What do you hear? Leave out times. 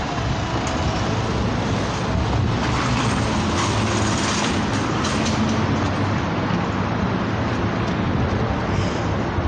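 Street traffic noise: a steady low rumble of passing vehicles.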